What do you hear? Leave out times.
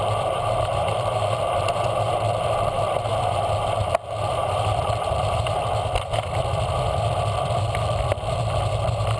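Steady wind and road rush picked up by a handlebar-mounted camera on a moving bicycle.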